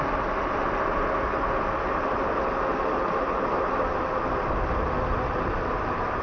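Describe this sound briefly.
Lyric Graffiti e-bike riding at steady speed: a steady rush of wind and tyre noise, with a faint steady whine from the electric motor.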